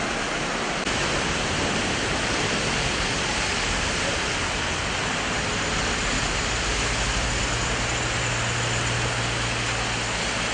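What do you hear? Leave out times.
Steady rushing of floodwater running across a street after a heavy downpour.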